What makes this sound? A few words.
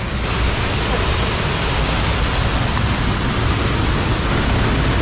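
waterfall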